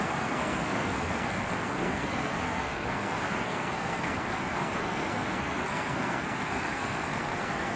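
Steady rush of fast river water churning through a concrete weir.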